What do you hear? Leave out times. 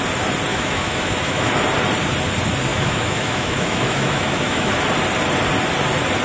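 Heavy tropical rainstorm with strong wind: a dense, steady rush of downpour and gusts.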